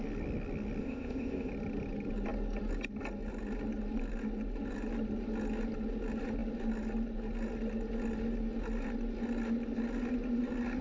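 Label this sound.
vehicle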